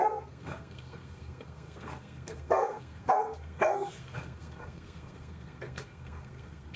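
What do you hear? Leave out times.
A dog barking in two bursts.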